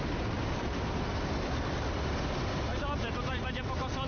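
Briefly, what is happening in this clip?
Massey Ferguson 86 combine harvester running steadily while harvesting grain, its diesel engine and threshing machinery heard loud and unbroken from inside the cab.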